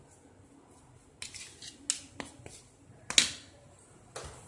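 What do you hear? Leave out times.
Metal spoon scraping and tapping against a plate while mixing a spice paste: scattered light clicks and scrapes.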